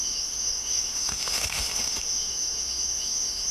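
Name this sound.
insects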